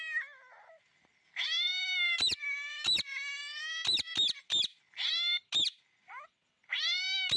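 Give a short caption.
Indian ringneck parakeet calling in bouts: drawn-out calls that rise and fall in pitch, broken by sharp clicks, with short pauses between bouts.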